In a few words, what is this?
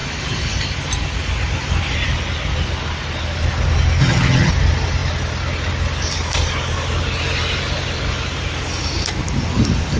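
car engine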